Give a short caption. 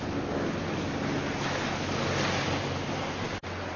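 Small sea waves washing onto a rocky shore.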